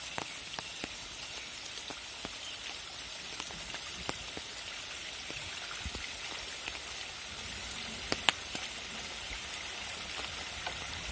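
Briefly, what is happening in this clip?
Rain pattering in woodland, with occasional sharp drips.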